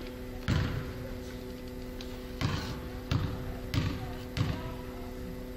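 A basketball bouncing on a hardwood gym floor, five dribbles by a player at the free-throw line before the shot. There is one bounce about half a second in, then four more at an even pace about two-thirds of a second apart, each with a short echo from the hall.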